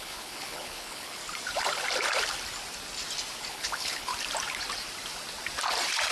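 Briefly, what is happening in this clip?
Water trickling in a shallow stream, with splashing and sloshing as a person wades and works a bamboo stick in the water.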